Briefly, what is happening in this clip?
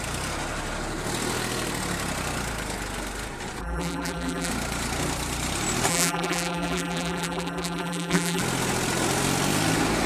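Tractor engine running steadily.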